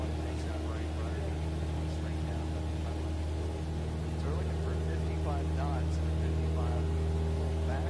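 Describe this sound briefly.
Piston engine and propeller of a light training aircraft running at full throttle, a loud steady drone heard from inside the cockpit.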